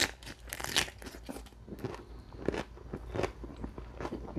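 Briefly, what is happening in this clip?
Close-up eating sounds: wet chewing and crisp crunching of raw napa cabbage leaf wraps and kimchi.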